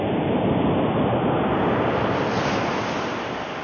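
Rushing sound of ocean surf, like a wave washing in: it swells over the first second, holds, then slowly fades away.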